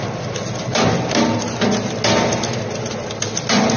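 Twin-shaft shredder's toothed rotors biting into and tearing an aluminum window profile: a few loud, sharp metallic cracks at irregular intervals over the steady drone of the machine's motor and gearbox.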